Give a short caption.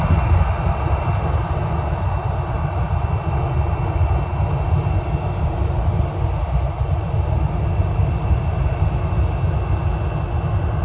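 Airbus A319-115's twin CFM56 jet engines running at low taxi power.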